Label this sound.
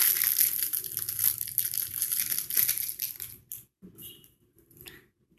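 plastic wrapping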